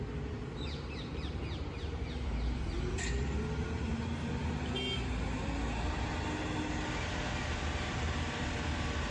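Diesel tipper truck engine running and revving up as the hydraulic body lifts to dump its load, its pitch rising from about three seconds in and then holding high. A sharp click a little after three seconds in and a short beep about five seconds in.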